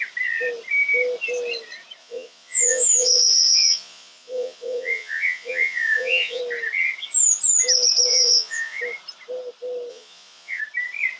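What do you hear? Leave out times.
Birds singing in repeated phrases.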